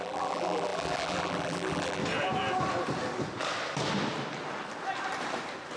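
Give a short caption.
Ice hockey play in a rink: players' shouts and voices over the game.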